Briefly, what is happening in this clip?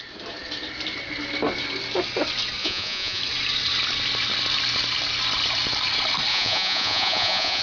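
Kitchen faucet running into a metal pot in a stainless steel sink, filling it with cold water.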